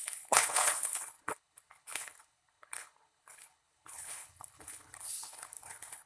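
Plastic snack packaging crinkling and rustling as it is handled and opened. Loud bursts come at the start, then short scattered crinkles. A longer stretch of rustling follows as a clear plastic bag is held up and its contents are shaken out.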